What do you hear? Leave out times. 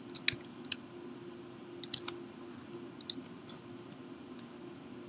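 Scattered computer mouse and keyboard clicks, about a dozen, irregularly spaced and faint, over a low steady hum.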